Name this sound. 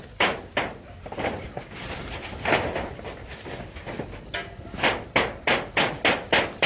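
knocking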